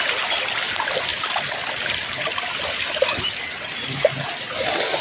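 Small stream of water running with a steady trickle, and a short hiss about four and a half seconds in.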